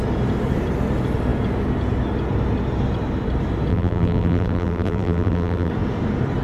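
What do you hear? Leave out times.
Steady low rumble of a car on the move: tyre and engine noise from driving on the road.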